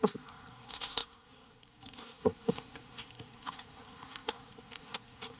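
Eating a Super Cone wafer ice cream cone: faint bites and chewing, with scattered short crunches and crackles of the cone.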